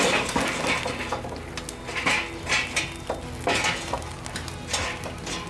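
Glowing compressed charcoal logs poured out of a chimney starter into a grill's charcoal basket: faint, scattered clicks and crackles as the hot pieces tumble and settle.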